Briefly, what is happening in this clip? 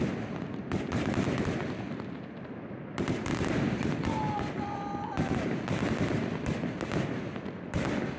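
Fireworks display firing aerial shells in a rapid barrage: loud bangs and booms following one another with hardly a pause, several close together at a time.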